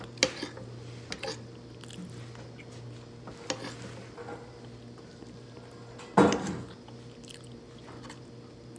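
A person eating with a fork from a plate: chewing, with a few sharp clicks of the fork against the plate and one louder knock about two-thirds of the way through, over a steady low hum.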